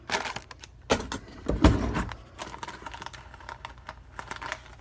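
An irregular run of small clicks, light knocks and rustles from a spice container being handled and opened, with two stronger knocks between one and two seconds in.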